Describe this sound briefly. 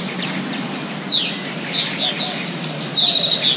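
Plain chachalacas calling, with many short high chirps from other birds throughout.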